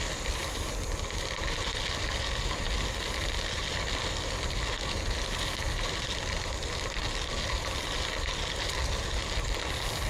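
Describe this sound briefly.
Bicycle tyres rolling over a gravel trail: a steady crackling crunch of gravel with a low rumble underneath.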